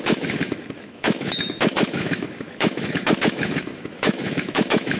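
AK-pattern rifle chambered in 44 bore firing about a dozen rapid shots in quick doubles and triples, each crack followed by a short echo.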